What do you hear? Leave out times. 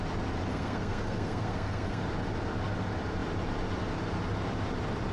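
Steady engine and road noise of a moving bus, heard from inside the cabin: a low engine hum under an even road hiss.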